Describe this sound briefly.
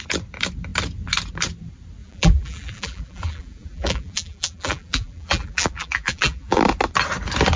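Close-miked handling sounds of small items being packed into a pouch and a car's console compartment: many sharp taps and clicks, with stretches of scraping and rustling.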